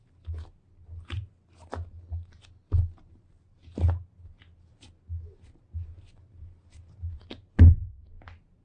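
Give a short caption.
Hands working a soft ball of yeasted bread dough on a silicone baking mat: irregular soft pats, taps and slaps as the dough is folded, tucked and pressed down.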